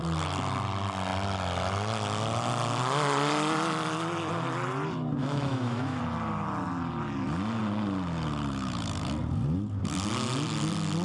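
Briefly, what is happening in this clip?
Engines of wrecked race cars revving hard on a dirt track, their pitch rising and falling over and over as they are driven through a bend.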